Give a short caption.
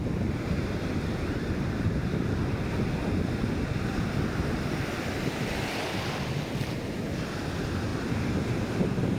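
Small surf breaking and foamy wash running over a flat sandy beach, heard from the water's edge, with wind rumbling on the microphone.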